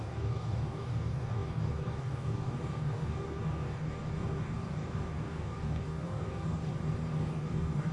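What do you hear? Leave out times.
Cessna Citation business jet's turbofan engines heard from inside the cockpit, the right engine winding up to idle just after light-off in a generator-assisted start: a steady low rumble with a thin whine above it.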